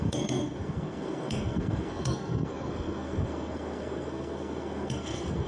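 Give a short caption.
Metal spoon clinking and scraping against a stainless steel container.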